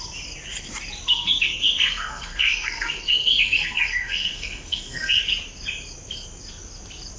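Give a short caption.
Birds chirping and calling in clusters of short notes, over a steady high-pitched insect trill.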